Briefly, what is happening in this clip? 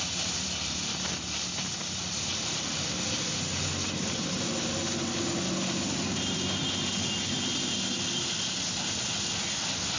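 Gas-welding torch flame hissing steadily as filler rod is run along a weld bead on a steel pipe, with a few sharp clicks.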